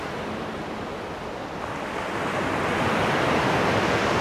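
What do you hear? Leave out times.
Sea surf breaking and washing on a sandy cove.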